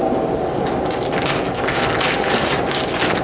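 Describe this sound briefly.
Irregular crackling and rustling handling noise as a shiitake fruiting block covered in mushrooms is moved and set back onto a wire rack shelf.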